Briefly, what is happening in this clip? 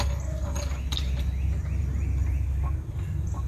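Daytona floor jack being wheeled across concrete and set under the car.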